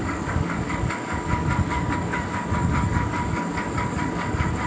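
Steady background noise: a hiss with a faint hum and a fast, even ticking, about six or seven ticks a second.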